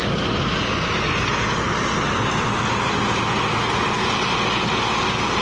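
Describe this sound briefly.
JCB 3DX backhoe loader's Kirloskar diesel engine running under load as the front loader bucket pushes and levels gravel.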